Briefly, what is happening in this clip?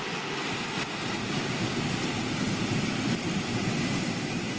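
Football stadium crowd cheering: a steady, continuous roar.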